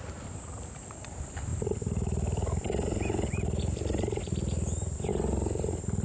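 Cheetah purring while being stroked by hand: a rapid, even pulsing rumble that starts about a second in and runs in phrases of about a second, breaking briefly between breaths.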